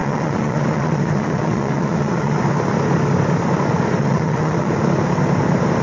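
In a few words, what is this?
aircraft engine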